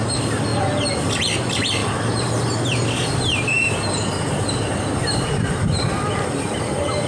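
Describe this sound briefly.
Birds chirping and calling over steady outdoor background noise.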